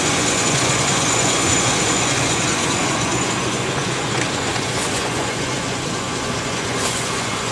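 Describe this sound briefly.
Steady low rumble with a constant hiss over it, from a car idling close by, the 1977 Cutlass with its lights on.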